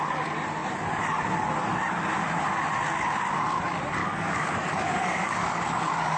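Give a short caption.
A pack of ministox stock cars (Minis) racing round a tarmac oval, several small engines running together with tyre noise, loud and steady throughout.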